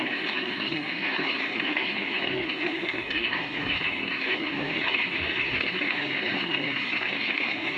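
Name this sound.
wind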